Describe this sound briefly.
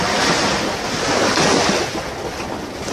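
Small waves lapping onto a rocky shore.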